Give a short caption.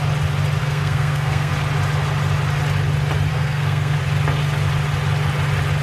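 Steady low machine hum with an even hiss over it, from the running cooktop and a steamer pot at work.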